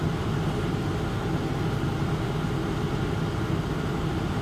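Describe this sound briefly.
Steady low roar of a Boeing 777-200's engines and airflow heard inside the passenger cabin in flight.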